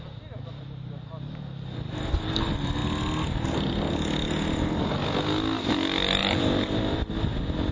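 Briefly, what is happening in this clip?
Off-road motorcycle engine running and revving up and down as the bike is ridden.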